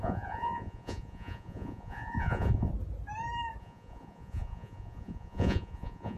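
A cat meowing three times in the first few seconds, short meows that rise and fall in pitch, with a few sharp knocks, the loudest about two-thirds of the way through.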